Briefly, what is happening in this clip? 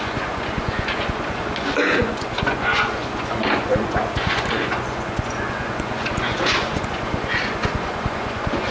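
Indistinct voices in the room with scattered footfalls and knocks on padded floor mats.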